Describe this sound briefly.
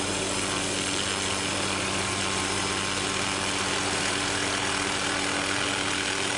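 MD 500-series light helicopter hovering close by: steady rotor thump and turbine noise, unchanging in pitch and level.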